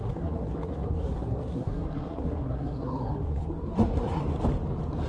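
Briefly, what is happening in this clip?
Suzuki 60 hp outboard motor running steadily under load, towing a heavy string of langoustine pots up through the water on a rope made fast to the stern bollard.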